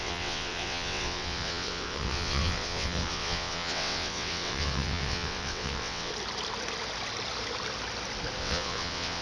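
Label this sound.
storm drain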